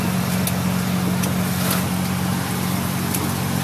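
Steady low drone of an engine running at an even idle, with a few faint sharp clicks over it.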